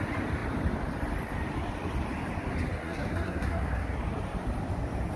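Steady drone of road traffic, with a low, uneven rumble of wind on the microphone.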